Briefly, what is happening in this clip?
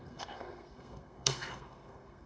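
Wooden spatula scraping and knocking against a frying pan while stirring a thick cream sauce, about eight short strokes at an uneven pace.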